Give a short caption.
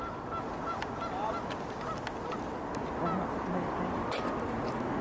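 Canada geese honking: many short calls repeated in quick succession over a steady background hiss.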